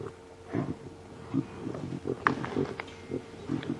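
Lions growling at each other in short, irregular bursts while feeding together on a buffalo carcass, with a sharp click about two and a half seconds in.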